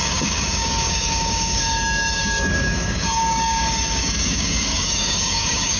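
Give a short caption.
A pair of diesel locomotives passing slowly over a road crossing, a steady low engine and wheel rumble.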